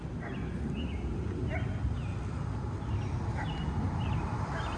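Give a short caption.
Street ambience with a low rumble on the microphone and a few short, high chirps.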